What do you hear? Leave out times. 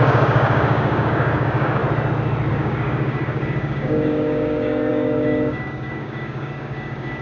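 GO Transit train of bilevel coaches passing.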